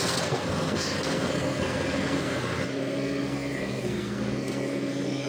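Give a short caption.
Heavy diesel engine of an earthmoving machine working, revving up, holding and dropping back again several times, its pitch rising and falling with each cycle.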